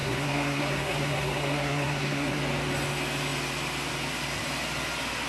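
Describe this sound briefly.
Large vertical band sawmill running with a steady hum.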